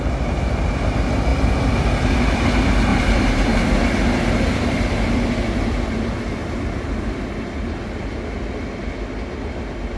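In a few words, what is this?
train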